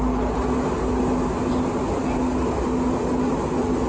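Interior noise of a moving Muni Metro light-rail car, a Siemens S200: steady rolling rumble from the wheels and running gear. A low hum runs under it and breaks off at a regular pace, about once a second.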